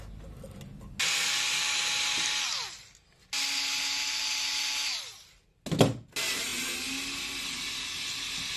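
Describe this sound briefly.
Power drill-driver backing screws out of a sheet-steel battery case panel.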